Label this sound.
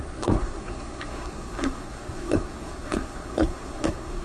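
slime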